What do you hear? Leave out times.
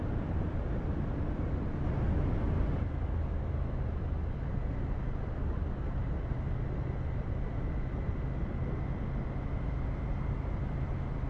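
Royal Enfield Interceptor 650's parallel-twin engine running at a steady cruise, heard from the bike with wind and road rush over the microphone.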